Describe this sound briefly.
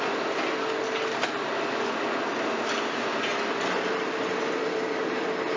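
High-reach demolition excavator (KMC 400, built on a Hitachi 350) running steadily with a constant whine, broken by a few sharp knocks from the demolition work.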